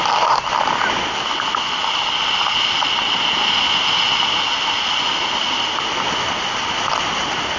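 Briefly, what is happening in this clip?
Wind rushing over an action camera's microphone during a paraglider flight.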